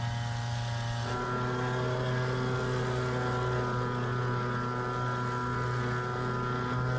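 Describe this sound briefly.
Small engine of a motorized pesticide sprayer running steadily under load, with the hiss of spray mist from the wand nozzle.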